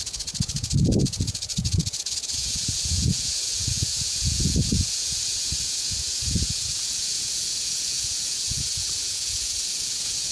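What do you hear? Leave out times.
Rattlesnake rattling its tail: a steady high buzz that does not let up, the warning of a disturbed, defensive snake. A few dull low thumps sound over it.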